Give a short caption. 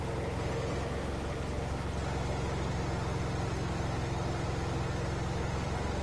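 Small gasoline/LPG combo engine running steadily while driving a mini paddy huller that is milling rice.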